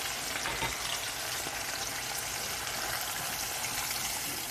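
Batter-coated shrimp deep-frying in hot oil, the oil sizzling steadily as it bubbles hard around them, with a couple of faint light ticks.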